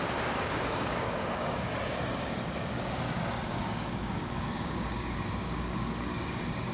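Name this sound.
gas torch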